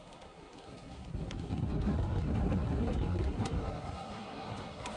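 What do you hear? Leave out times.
Golf cart's electric drive motor whining as the cart drives off.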